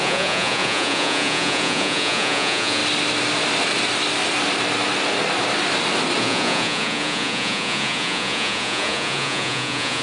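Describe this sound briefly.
Steady rushing hiss of water hoses spraying cattle being washed, over a steady hum.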